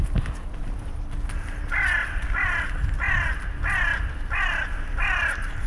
Humlebæk, Danmark - Liv
Krogerup Højskole emmer af liv, også uden for skolen, hvor der er et rigt fugleliv. Denne optagelse er af en flot forårs gåtur på skolens grønne områder.